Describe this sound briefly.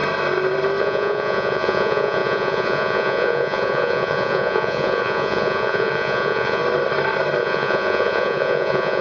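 Kubota BX sub-compact tractor's three-cylinder diesel engine running steadily.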